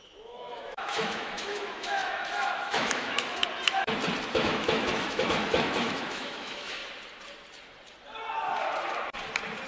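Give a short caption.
Table tennis rally.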